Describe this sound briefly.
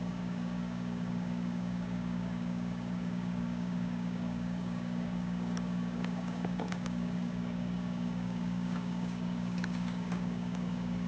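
Steady low machine hum.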